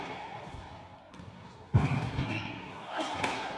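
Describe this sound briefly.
Squash rally.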